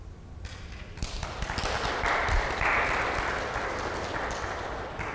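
Audience applauding, starting about half a second in, strongest around the middle with a few sharper claps, then thinning out toward the end.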